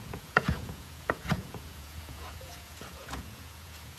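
Chef's knife chopping cooked steak into bite-sized pieces, the blade knocking down onto a wooden cutting board in several irregular sharp knocks.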